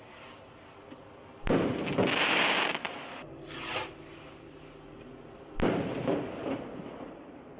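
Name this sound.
firework rocket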